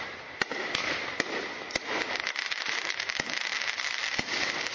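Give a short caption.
Aerial fireworks going off overhead, with rapid, continuous crackling and popping of bursting shells and crackling stars.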